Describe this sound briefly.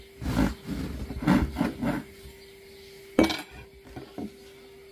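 Serrated bread knife sawing through a crusty loaf on a wooden board.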